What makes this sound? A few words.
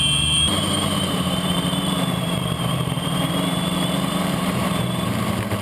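quadcopter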